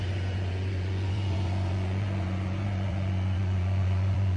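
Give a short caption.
Diesel engine of a loaded Hino tractor-trailer truck running as it comes up the road and passes close by.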